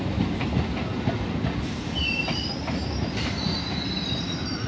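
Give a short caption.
Electric multiple unit (EMU) local train running into a station and slowing, its wheels clicking over rail joints.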